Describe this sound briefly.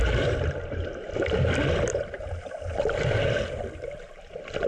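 Muffled underwater water noise as the submerged camera is carried through the sea.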